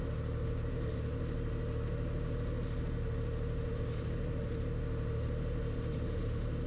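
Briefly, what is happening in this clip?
John Deere tractor's diesel engine running steadily under way, heard from inside the cab as a loud, even drone.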